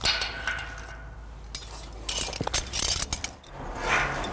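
Metal clinking and clicking of a lineman's fall-protection harness and lanyard hardware (snap hooks and D-rings), in sharp knocks with a dense cluster a little past halfway. A short rush of noise follows near the end.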